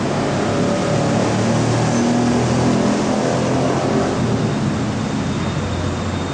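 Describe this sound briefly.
BTS Skytrain electric train running at an elevated platform, a steady rumble throughout.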